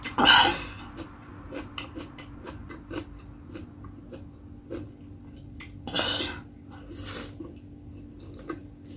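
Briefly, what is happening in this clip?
A person slurping and chewing instant ramen noodles close to the microphone, with many small wet mouth clicks.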